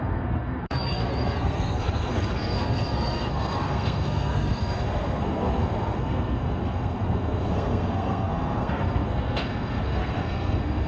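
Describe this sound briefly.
Heavy demolition excavators working through concrete and steel rubble.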